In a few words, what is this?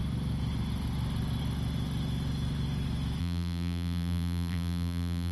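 ambient hum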